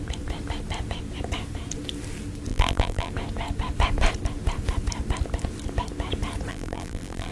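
A soft, fluffy makeup brush patting and brushing against the microphone in quick repeated strokes, about three to four a second, with heavier, thuddier pats from about two and a half seconds in.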